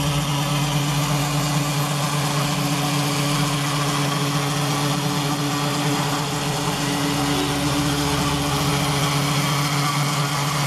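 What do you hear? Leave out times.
A 6V Meccano electric motor running steadily, driving a Meccano model horizontal steam engine's crank, piston and valve gear through rubber-band belt drives. It gives a steady low hum with mechanical whirring over it, even throughout.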